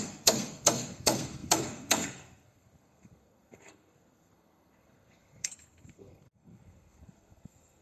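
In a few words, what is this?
hammer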